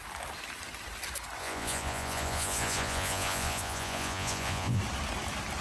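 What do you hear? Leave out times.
Steady rain patter: a soft even hiss with many scattered drop clicks.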